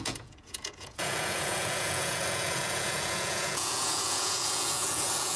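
A few short knocks, then a brazing torch flame hissing steadily as copper refrigerant lines are brazed onto a compressor; the hiss gets louder and brighter a little under four seconds in.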